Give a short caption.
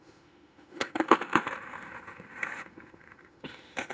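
Skateboard on asphalt during flip-trick attempts: a sharp clack of the board as it opens.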